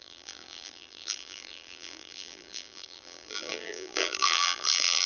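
Metal spoon clinking and scraping against a clay bowl: a few faint taps at first, then a louder stretch of scraping about three and a half seconds in.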